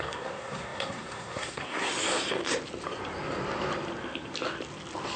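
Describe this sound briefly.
Close-up eating sounds of people chewing omelette and noodles: wet mouth and chewing noises, with a few sharp clicks scattered through.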